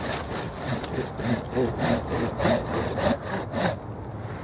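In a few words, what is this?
knife on wood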